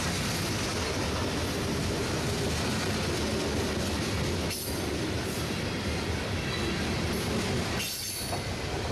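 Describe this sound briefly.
CSX coal train's hopper cars rolling past close by: steady, loud rumble and clatter of steel wheels on the rails.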